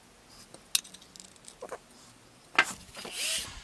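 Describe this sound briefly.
Clicks and handling knocks.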